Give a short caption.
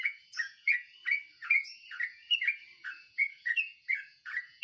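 Yellow-vented bulbul chirping.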